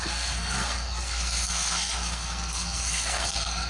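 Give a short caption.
Outdoor ambience while fruit is picked from a tree: leaves and branches rustle, with scattered clicks and light knocks over a steady low wind rumble on the microphone.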